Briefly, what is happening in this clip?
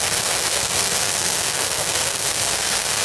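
A row of ground fountain fireworks spraying sparks with a steady, dense hiss like heavy rain.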